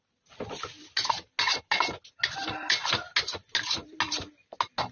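Clanks and rattles of an empty steel wok being handled on a gas stove: a quick, irregular run of sharp metal knocks, some ringing briefly.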